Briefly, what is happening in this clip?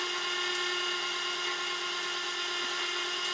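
Electric winch motor driving the telescopic lattice mast of a Salzgitter FTM 25/6 mobile mast, running at a steady pitch with a high whine.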